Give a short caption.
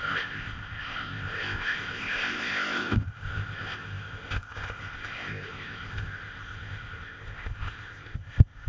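Race snowmobile engine under full racing load, repeatedly revving up and easing off as it goes round the track. The sound drops out briefly several times where the throttle is closed.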